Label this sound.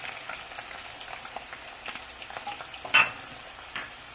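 frying onions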